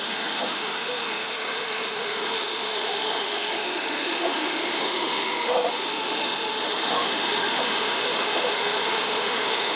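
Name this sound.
steam locomotive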